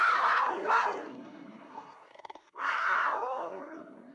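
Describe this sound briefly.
An animal calling.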